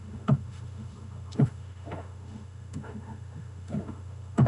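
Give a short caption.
Computer mouse clicked a dozen or so times at irregular intervals.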